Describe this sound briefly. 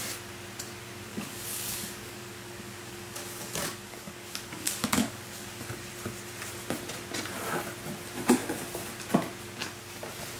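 A cardboard box being opened and handled: scattered sharp clicks, scrapes and short rustles of cardboard and packaging over a steady low hum.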